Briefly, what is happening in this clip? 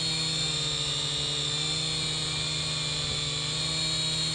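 Kaideng K70C quadcopter's motors and propellers whirring steadily in a hover, heard up close from a GoPro carried on the drone itself.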